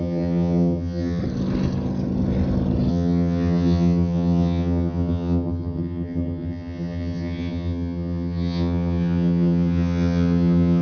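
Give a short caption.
Motor launch's engine running hard in a steady drone as the boat passes at speed, with the hiss of its bow wave and wake.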